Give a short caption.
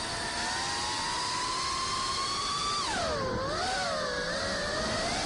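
FPV drone's brushless motors and propellers whining loudly, heard from the drone's own onboard camera. The pitch follows the throttle.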